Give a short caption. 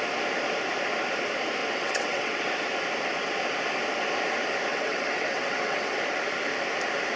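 Steady, even background hiss with no distinct event.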